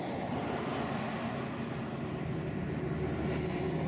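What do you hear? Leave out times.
Boeing 777-200ER's jet engines running at taxi power.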